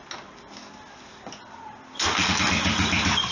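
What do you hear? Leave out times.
Honda XL250S single-cylinder four-stroke engine being kick-started after a rebuild.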